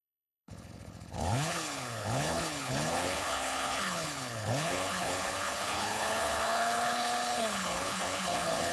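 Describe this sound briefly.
Petrol chainsaw cutting wood.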